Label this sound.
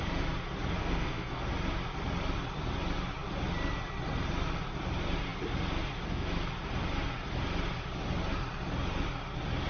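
car engine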